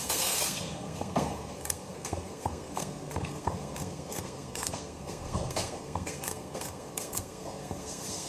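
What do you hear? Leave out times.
Handling noise from hands with long fingernails working at a grey object.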